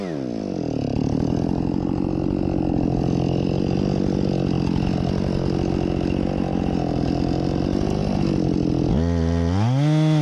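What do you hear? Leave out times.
Husqvarna 576XP two-stroke chainsaw cutting into a poplar trunk at full throttle.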